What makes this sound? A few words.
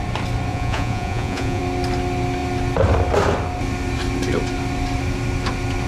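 cover plate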